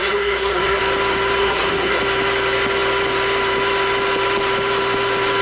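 Steady electrical hum with a few fixed tones over an even hiss, unchanging throughout; no rocket launch sound is heard.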